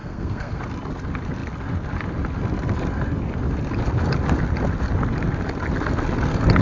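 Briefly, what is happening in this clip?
Mountain bike riding along a dirt forest trail: tyres rolling over the ground with wind noise on the microphone and small clicks and rattles from the bike.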